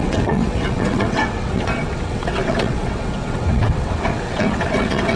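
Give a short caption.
Small, irregular metallic clicks and clinks of washers and nuts being handled and hand-threaded onto the mounting bolts of a diving-board stand.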